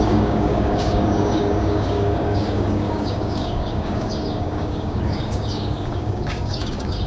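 Small birds chirping in many short, quick calls, over a low steady drone that slowly fades.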